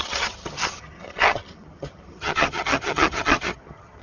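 Hand saw cutting through wood in short rasping strokes: a few at first, a single stroke about one and a half seconds in, then a quick run of about eight strokes in the second half.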